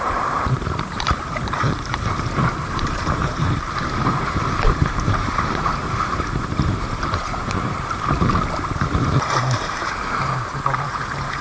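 Kayak paddle strokes splashing in the river, over the rushing of white water and gusts of wind on the microphone, with one sharp knock about four and a half seconds in.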